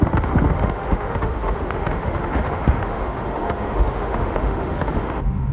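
Loud rushing road and wind noise from a moving car, dotted with many short crackles and knocks. About five and a half seconds in it cuts abruptly to a quieter, steadier hum.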